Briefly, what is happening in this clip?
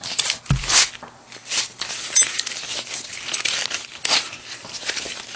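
A buckle being worked over and over: irregular sharp clicks and clinks with rustling between them.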